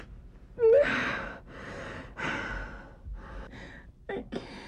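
A woman crying: a short rising whimper about a second in, then heavy, gasping sobbing breaths that grow fainter toward the end.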